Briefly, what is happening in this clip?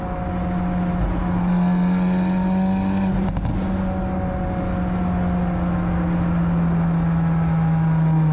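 Exhaust of an Audi S3 8Y's turbocharged 2.0-litre four-cylinder, with a DBV2 4-inch downpipe and the stock muffler, driving through a tunnel.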